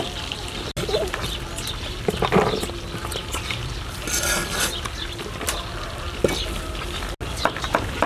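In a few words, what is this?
knife chopping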